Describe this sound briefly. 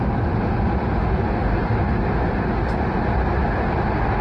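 H5 series Shinkansen train running at speed through the Seikan Tunnel.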